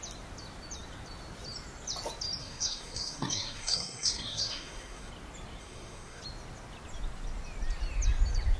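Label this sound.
songbird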